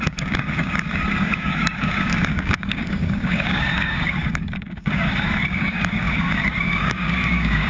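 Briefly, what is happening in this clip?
Traxxas RC car's motor whining up and down with the throttle over a heavy rumble of the chassis and tyres on grass and gravel, heard from a camera mounted on the car's roof.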